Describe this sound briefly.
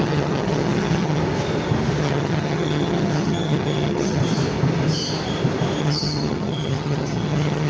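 Indian Railways goods train of covered wagons rolling past close by: a steady rumble and clatter of wheels on the rails.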